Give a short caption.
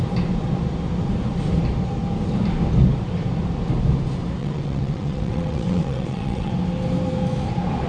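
Alstom Movia R151 metro train heard from inside the car, running between stations.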